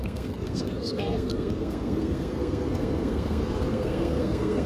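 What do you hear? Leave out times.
Outdoor street ambience.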